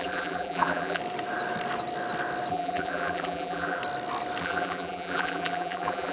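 Yorkshire terrier rubbing itself and rolling on towels to dry its wet fur, making a breathy rustling that repeats about twice a second.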